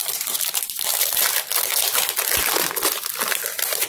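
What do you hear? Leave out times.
Foil wrapper of a Pokémon TCG booster pack crinkling and tearing as it is ripped open by hand, with continuous crackly rustling as the cards are worked out of it.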